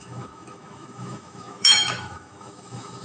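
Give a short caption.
A metal spoon clinking against a metal baking tray while cookie dough is shaped: several sharp clinks that ring briefly.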